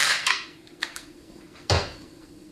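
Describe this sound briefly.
Cordless drill/driver running bolts into a 700R4 transmission case in several short bursts.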